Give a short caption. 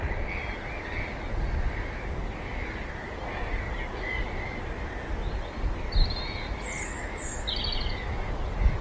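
Outdoor ambience of a low wind rumble with scattered bird calls.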